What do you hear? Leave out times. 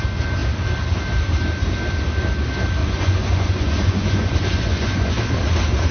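Freight cars of a passing train rolling by close up: tank cars, covered hoppers and flatcars make a steady rumble and clickety-clack of wheels on rail, with a thin steady high whine above it.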